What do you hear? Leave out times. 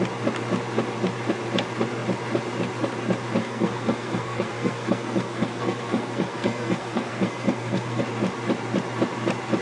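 Vintage KitchenAid direct-drive top-load washer agitating a load of clothes in soapy water.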